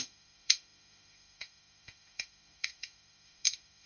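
Light, irregular clicks of a hex driver tip seating in and turning small tapered screws in a plastic cush drive housing, as the screws are lightly torqued one by one; about seven faint ticks spread over the few seconds.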